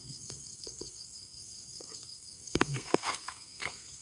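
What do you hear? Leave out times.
Steady chirring of crickets and other insects.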